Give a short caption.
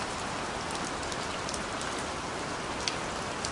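Steady rain falling on hard surfaces, an even hiss with scattered sharp drop clicks.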